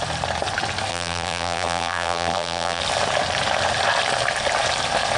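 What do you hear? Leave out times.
Pieces of boiled pork intestine deep-frying in hot oil, the oil sizzling and crackling hard.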